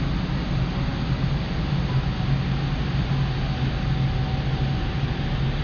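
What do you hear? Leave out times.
Steady low drone of a large car ferry's machinery, heard on the open top deck near the funnel.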